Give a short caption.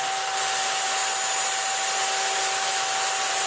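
CNC router spindle running with a steady pitched whine while its bit carves a V-carve sign into precision board (high-density urethane sign foam), with the rushing noise of the cut underneath.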